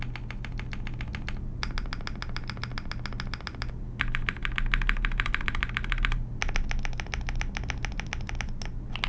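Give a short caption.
Typing on a plateless Studio Kestra Nue 60% mechanical keyboard with lubed Cthulhu linear switches and PBT keycaps. It starts as a few short runs of rapid keystrokes with brief pauses between them.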